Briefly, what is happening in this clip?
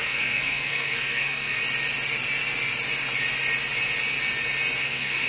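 Miniature coaxial RC toy helicopter's small electric motors and twin rotors whirring in flight, a steady high-pitched whine.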